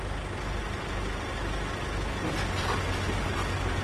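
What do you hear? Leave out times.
Hitachi mini excavator's diesel engine running steadily as the machine tracks forward.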